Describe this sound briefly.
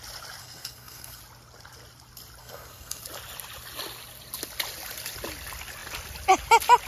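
Splash-pad water spraying and splashing.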